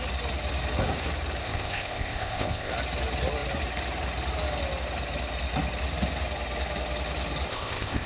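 Steyr-Puch Pinzgauer off-road truck's engine running steadily at low revs as it crawls over rocks.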